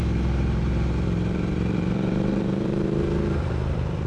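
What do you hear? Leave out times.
Triumph Speed Twin 1200's parallel-twin engine under way: its note climbs in pitch again and again as the bike accelerates, each climb ending in a sudden drop typical of a gear change or the throttle closing.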